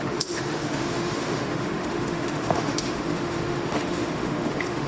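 Steady hiss of food cooking in pans on an electric stovetop, with a few light clicks of a fork against a pan.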